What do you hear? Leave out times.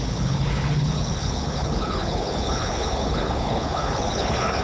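Marsh ambience: steady high-pitched insect trilling throughout.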